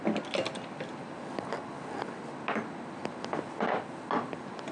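Scattered light clicks and taps of a ceramic plate, bowl and spoon being handled as breadcrumbs are spread out on a plate.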